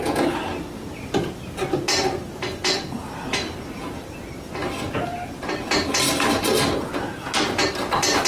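Hands handling thin bell wires and pressing them into the plastic push-in terminals on the back of a garage door opener head unit: a string of short, light clicks and rustles, sparse at first and bunched more closely in the last three seconds.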